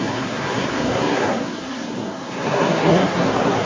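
Industrial food mixer with a stainless-steel bowl running steadily as it churns a thick bean-and-rice-cake mass, a continuous machine hum that grows a little louder toward the end.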